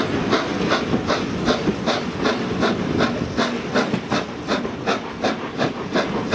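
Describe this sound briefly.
BR Standard Class 4 steam locomotive working a passenger train.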